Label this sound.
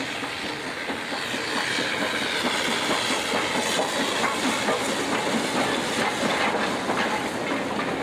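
steam train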